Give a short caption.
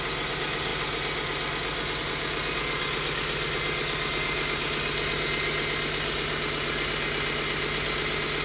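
2011 New Flyer D60LFR articulated bus's diesel engine starting up.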